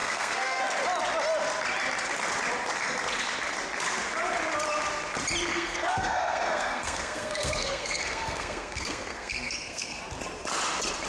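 Badminton doubles rally: rackets striking the shuttlecock in quick exchanges, with short shoe squeaks on the court floor, over a steady din of voices in a large hall.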